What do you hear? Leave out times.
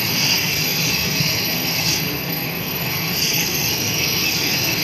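PE protective film coating machine running: a steady mechanical hum of motors and rollers, with a hiss that swells and fades.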